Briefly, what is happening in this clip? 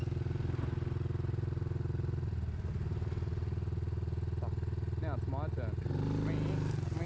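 Small dirt bike engine running on a rough track, its pitch stepping up and down as it is ridden, with voices over it in two stretches.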